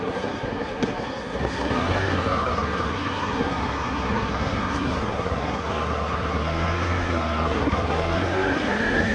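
Kawasaki Ninja 400's parallel-twin engine running at low revs as the bike creeps through town traffic, its low drone steadying about a second in. A thin, wavering high tone drifts along above it and rises near the end.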